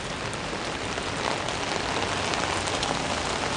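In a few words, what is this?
rain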